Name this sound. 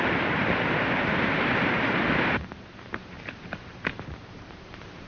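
waterfall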